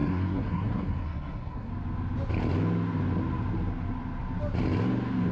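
Ford F-150's V8 engine running, its pitch swelling briefly about every two seconds, with an exhaust leak that the owner can hear.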